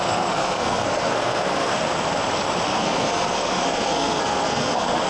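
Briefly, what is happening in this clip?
Muddy snowmelt floodwater rushing and churning along a swollen stream, a steady noise of fast water.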